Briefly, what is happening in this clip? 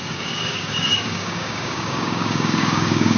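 Background road traffic.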